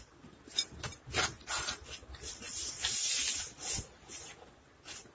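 Close-miked eating sounds from a bite of a pulled pork, cheese and onion sandwich on soft white bread, then chewing with the mouth closed: wet mouth clicks and smacks. About two and a half seconds in there is a louder breathy, hissy stretch lasting about a second.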